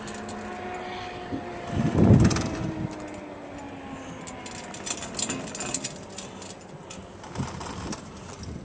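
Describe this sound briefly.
Chairlift running.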